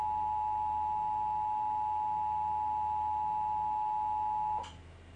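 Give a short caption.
Emergency Alert System SAME header.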